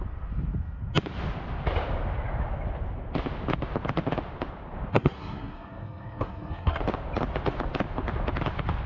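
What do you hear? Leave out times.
Aerial fireworks display: a continuous barrage of shell bursts.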